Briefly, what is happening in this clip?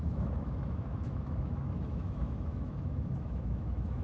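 Car driving along a dirt forest road, heard from inside the cabin: a steady low rumble of engine and tyres on the unpaved surface, with a few faint ticks.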